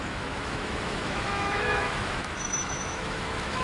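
Dense road traffic on a wet street: a steady rumble of engines and tyre noise. A car horn sounds briefly about one and a half seconds in, and another steady horn tone begins near the end.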